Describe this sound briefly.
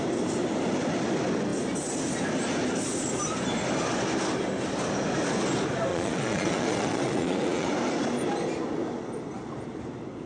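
Freight train of covered sliding-wall wagons behind an electric locomotive passing close by: a steady rumble and clatter of wheels on rail, with brief high squeals now and then.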